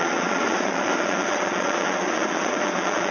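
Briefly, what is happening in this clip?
Machinery of a fish feed and pet food extrusion line running: a steady mechanical whir with several constant hums, unchanging throughout.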